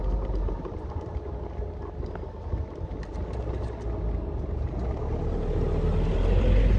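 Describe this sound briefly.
Mobility scooter driving along a tarmac lane: a steady thin electric-motor whine over low tyre rumble.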